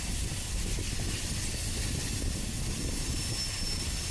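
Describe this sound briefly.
Freight cars of a heavy BNSF manifest train rolling past, steel wheels rumbling steadily on the rails.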